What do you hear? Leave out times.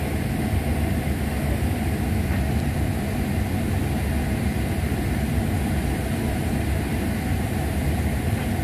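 Steady low machinery drone with a constant hum, unbroken throughout.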